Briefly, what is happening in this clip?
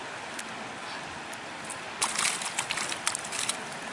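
Shallow river water running steadily.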